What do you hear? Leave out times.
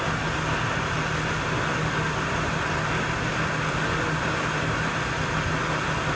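Steady cabin noise inside an Air India Airbus A321 on the ground before takeoff: an even, low hum of the engines and air-conditioning that holds the same level throughout.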